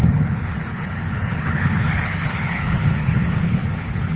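Road noise inside a car's cabin at highway speed: a steady low rumble of tyres and engine. A faint hiss swells and fades in the middle.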